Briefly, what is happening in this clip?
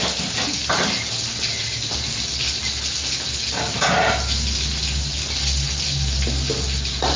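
Tempeh frying in oil in an aluminium wok.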